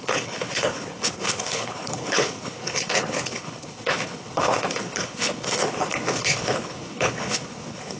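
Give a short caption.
Wire cutters snipping through wire-cored pipe cleaners: an irregular series of sharp clicks and snips.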